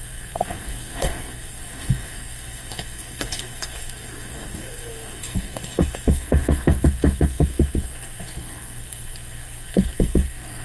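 Clear acrylic stamp block tapped quickly and repeatedly on an ink pad to ink a strawberry stamp: about a dozen quick knocks over two seconds, with a single sharp click early and three more knocks near the end.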